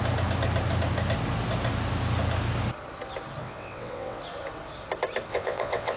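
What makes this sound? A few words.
birds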